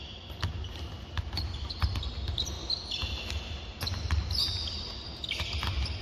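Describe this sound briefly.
Several Molten basketballs bouncing on a hardwood court, irregular thuds and knocks echoing in a large arena, with scattered short high sneaker squeaks.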